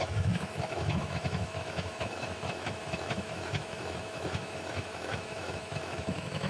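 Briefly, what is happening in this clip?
Electric hand mixer running at medium speed, its motor giving a steady whine as the beaters whip cake batter in a glass bowl, with irregular clicks and scrapes of the beaters against the glass.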